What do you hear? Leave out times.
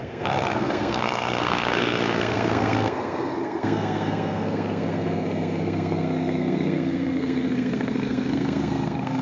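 Heavy diesel trucks, including a tri-axle dump truck and tractor-trailers, running past on the road with a steady engine drone whose pitch rises and falls.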